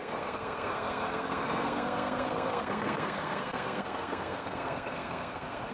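KTM 390 Duke's single-cylinder engine pulling away, its note rising steadily for about two and a half seconds, then breaking off briefly at a gear change and running on more steadily, over the rush of wind noise.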